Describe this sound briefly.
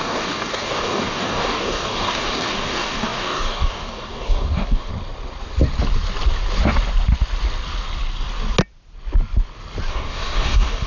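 Water rushing down a fiberglass water slide around a rider sliding feet first, heard up close.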